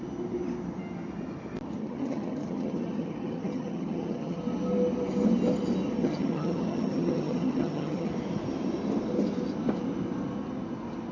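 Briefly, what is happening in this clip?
Transtech Artic low-floor tram rolling past close by on street rails.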